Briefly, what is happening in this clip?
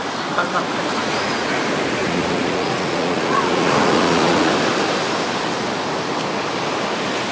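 A steady high chorus of cicadas with footsteps on a boardwalk.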